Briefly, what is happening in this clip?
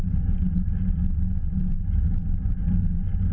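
Steady low rumble of wind and road noise on a camera moving with a bicycle, with a few constant faint hums above it.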